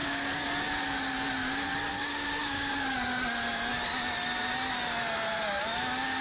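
FPV quadcopter's electric motors and propellers whining from on board, a loud steady buzz over a hiss. The pitch wavers slightly and dips a little a few times as the throttle changes through the turns.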